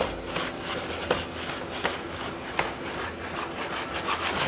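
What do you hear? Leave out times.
Spot Mini quadruped robots walking on a hard floor: a faint steady electric whine from their leg motors.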